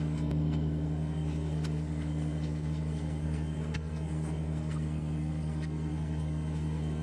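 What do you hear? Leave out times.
John Deere 755 compact tractor's three-cylinder diesel engine running steadily while it pulls a stump out with a log winch.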